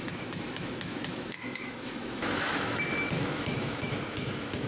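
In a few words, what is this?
hammer on anvil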